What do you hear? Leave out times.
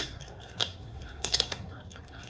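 A serval chewing and gnawing on a raw chicken wing: faint, irregular crunches and clicks of its teeth.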